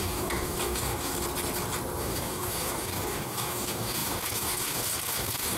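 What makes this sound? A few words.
hand handling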